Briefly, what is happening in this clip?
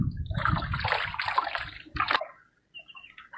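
Water splashing and sloshing as a fishing line is hauled hand over hand from a river into a wooden boat.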